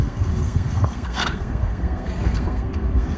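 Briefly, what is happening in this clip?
JCB backhoe loader's diesel engine running steadily, with several short scrapes as the bucket works the wet clay at the pit edge.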